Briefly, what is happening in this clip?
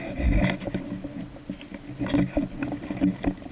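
Footsteps crunching and rustling through deep dry fallen leaves. They start abruptly with a loud burst and carry on as uneven crackles and crunches at walking pace.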